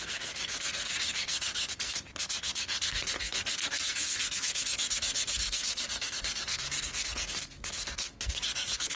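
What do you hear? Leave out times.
Hand sanding a small brass saw-handle nut clamped in a bench vise.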